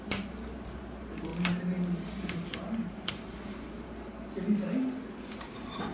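Steel tweezers clicking against the phone's metal and plastic parts as the earpiece speaker is picked out of its seat: four or five sharp clicks spread a second or more apart.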